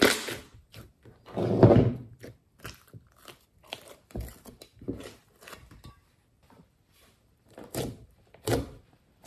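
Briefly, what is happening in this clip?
Thick slime being squished, pressed and stretched by hand: irregular sticky clicks and pops.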